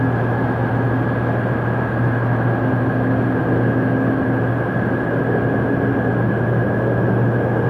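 Twin jet engines of a British Airways Boeing 777 landing at low approach power: a steady rushing noise with a constant high whine over a low hum.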